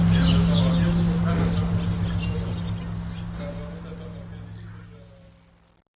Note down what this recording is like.
An der Dorfkirche. Der Klang der 11 Uhr Glocken. At the church of the village. The sound of the 11 o clock bells.